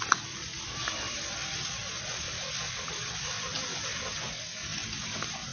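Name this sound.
rooster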